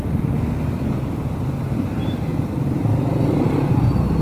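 Street traffic: car and motorcycle engines running close by, a steady low rumble.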